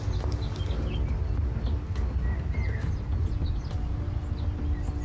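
Outdoor background: a steady low rumble with a faint hum, and short bird chirps a few times, around the start, in the middle and near the end.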